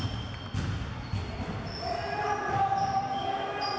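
Sounds of an indoor ball game: a few sharp thumps in the first second and a half, many short high squeaks, and a held voice-like call from about two seconds in, over a busy background of voices.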